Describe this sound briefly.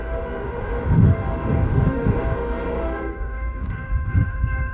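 A BNSF locomotive's Nathan P3 horn blowing loud as it passes.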